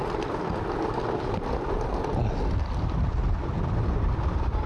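Wind buffeting the microphone: an uneven low rumble that grows stronger toward the end.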